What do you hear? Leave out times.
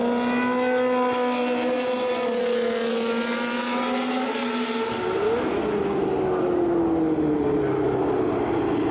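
Historic Formula 1 racing car engines at high revs, passing one after another. The pitch climbs through the gears and drops as they brake or go by.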